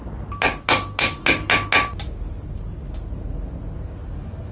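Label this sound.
metal taps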